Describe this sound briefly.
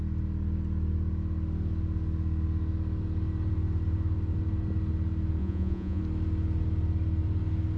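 Pickup truck engine running steadily close by while pulling a water tank trailer.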